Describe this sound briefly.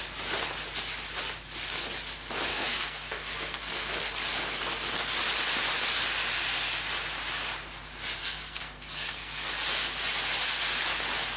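Fire in a stove burning nylon fabric on the grate, a dense hiss full of small crackles that swells and fades several times.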